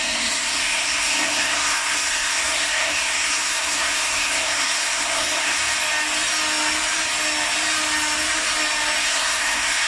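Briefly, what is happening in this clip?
Tianli woodworking mortising machine's spindle motor running at full speed with a steady high whine while its bit cuts a slot in a wooden workpiece.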